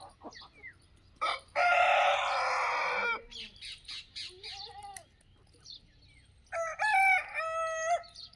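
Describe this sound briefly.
Aseel roosters crowing several times, with hens clucking and chirping in between.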